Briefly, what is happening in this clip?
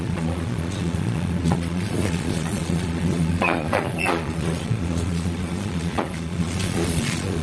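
Passenger train carriage running on the rails: a steady low rumble with scattered knocks and clicks from the wheels over the track.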